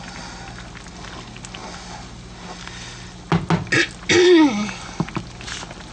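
A person coughs several times in quick succession about three and a half seconds in, ending in a short voiced throat-clearing that falls in pitch. Before it only a faint, steady low hum is heard.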